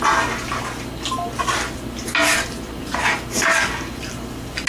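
Wooden spatula scraping and stirring fried rice across an electric griddle pan, in about four short strokes spaced a second or so apart.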